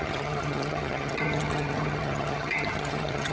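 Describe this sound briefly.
A wooden spoon stirring tomato-and-broth braising liquid in an enamelled cast-iron Dutch oven, a wet sloshing over a steady background.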